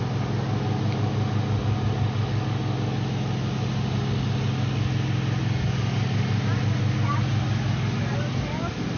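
Steady low mechanical hum of a running motor or engine, easing slightly near the end, with faint voices in the last few seconds.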